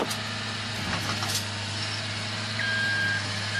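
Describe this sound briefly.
Caterpillar 325D excavator's diesel engine running steadily.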